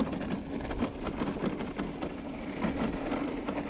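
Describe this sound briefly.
Mountain bike riding over a rough trail: tyres crunching on gravel and stones with the bike rattling, a dense crackling noise.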